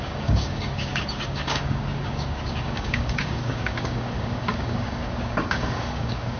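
A dog playing with a hard plastic ball on artificial turf: scattered light clicks, taps and jingles as she noses and chases it, with one dull thump under half a second in. A steady low hum runs underneath.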